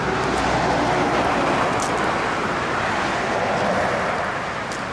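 Road traffic: a vehicle passing, its rushing noise swelling about a second in and slowly fading away.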